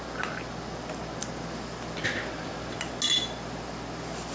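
Small fly-tying scissors being handled after snipping tinsel: a few faint clicks, then a brief metallic clink about three seconds in.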